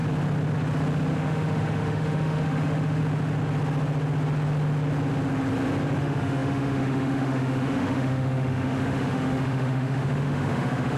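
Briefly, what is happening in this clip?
Class 55 Deltic diesel locomotive's twin Napier Deltic two-stroke engines working under power as it hauls its train away. A loud, steady engine drone that shifts slightly in pitch a few times.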